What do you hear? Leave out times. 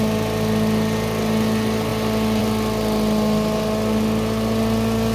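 Engine of a walk-behind ski-jump track-cutting machine running steadily at a near-constant pitch while it cuts the in-run track, with a hiss of snow being thrown up.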